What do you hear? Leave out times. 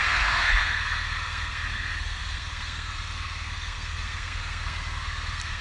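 BMW touring motorcycle's engine running at low revs while crawling in queued traffic: a steady low rumble.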